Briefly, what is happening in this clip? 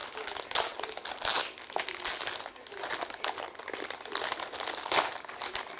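Thin plastic bag crinkling and rustling as a box is worked out of it by hand.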